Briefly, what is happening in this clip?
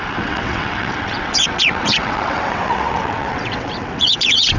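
Eurasian tree sparrows chirping.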